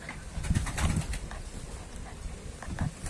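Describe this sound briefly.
Kangal puppy snuffling and grunting right at the microphone, its nose and fur brushing the phone.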